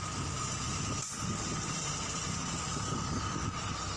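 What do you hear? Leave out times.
TATA 2518 tipper truck's diesel engine running steadily while the body is tipped up to unload, with a thin steady high whine throughout.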